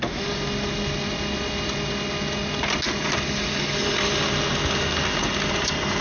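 HP LaserJet M15w laser printer starting its mechanism with a sudden onset about a third of half a second in, then running steadily, with several sharp clicks in the second half as it prints a report page.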